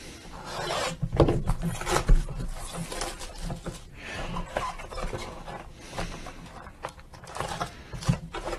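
A sealed trading-card hobby box being unwrapped and opened by gloved hands: quiet, irregular tearing and crinkling of the plastic wrap, with light scrapes and taps of the cardboard box.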